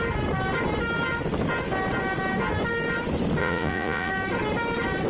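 Telolet horn on an Indonesian coach bus: a multi-tone horn playing a quick tune of short notes that step up and down, loud and without a break, over the rumble of road traffic.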